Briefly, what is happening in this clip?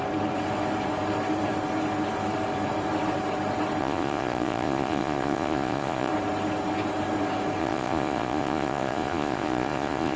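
Small bench metal lathe running slowly at 125 RPM, a steady hum with a constant whine from its motor and gear train, while a high-speed-steel shear tool takes a very light finishing cut on low carbon steel.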